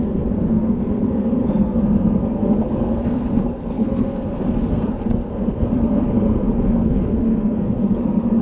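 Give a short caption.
Steady rush of wind over the microphone of a camera riding on a racing bicycle at speed, a loud low buffeting that dips briefly a couple of times.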